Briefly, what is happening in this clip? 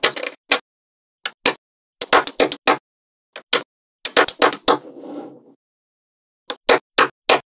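Small magnetic balls clicking sharply together as strips of them are snapped onto a wall built of magnetic balls. The clicks come in quick clusters of a few, with short silent gaps between.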